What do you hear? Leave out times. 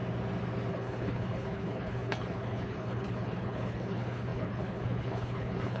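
Steady electric hum of a rolled-ice-cream cold plate's refrigeration unit, with a few light clicks as a metal spatula works the frozen ice cream on the steel plate.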